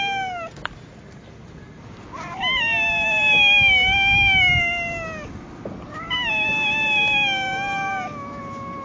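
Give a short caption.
Stray cat caterwauling in a standoff with another cat: six long, wavering yowls, each falling in pitch, with short pauses between them. These are territorial warning calls before a fight.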